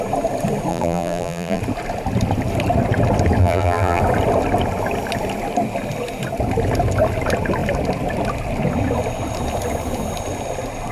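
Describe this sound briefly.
Muffled underwater noise picked up by a camera in a waterproof housing during a scuba dive, swelling and easing.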